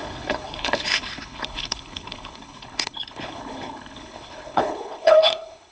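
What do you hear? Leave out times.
A road bike rolls along a bike lane with a steady whirring rolling noise, and sharp knocks and rattles come through the handlebar-mounted camera over bumps.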